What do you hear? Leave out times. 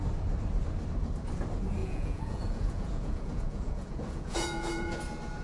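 Peter Witt streetcar running along the track, heard from inside the car: a steady low rumble of motors and wheels on the rails.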